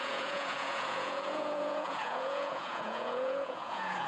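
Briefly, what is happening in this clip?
Nissan S13 hatchback drift cars sliding sideways, their engines revving up and down in quick swings under throttle while the tyres squeal. The sound comes from several short runs in a row.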